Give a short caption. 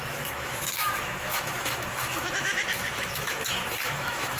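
Crunching bites and wet chewing of raw cucumber close to the microphone, a series of short sharp clicks. An animal calls a few times in the background.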